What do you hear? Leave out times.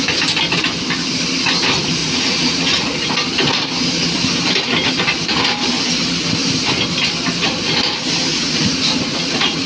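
SANY 215C diesel excavator running steadily under load while its chipping blade cuts into a felled oil palm trunk, with a constant hiss and frequent sharp cracks and crunches as the fibrous trunk is sliced into discs.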